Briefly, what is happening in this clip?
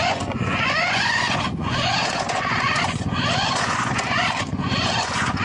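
Plastic clicks and knocks as an RC car's handset is handled and its battery cover pressed shut.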